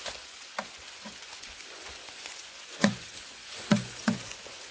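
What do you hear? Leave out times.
Footsteps through brush on a wet forest floor: about six soft, irregular knocks.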